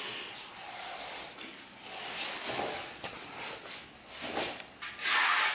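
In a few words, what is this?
bleat, plaster scraping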